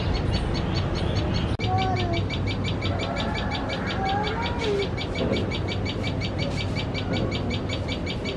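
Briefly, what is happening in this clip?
Common tailorbird calling.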